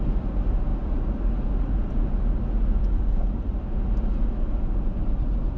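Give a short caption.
Steady low rumble of a car driving at road speed, heard inside the cabin: tyre and engine noise.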